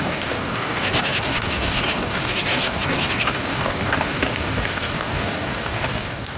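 Wood fire crackling in a cast-iron stove over a steady hiss of rain, with two thick bursts of snaps about one and a half and two and a half seconds in; it fades down near the end.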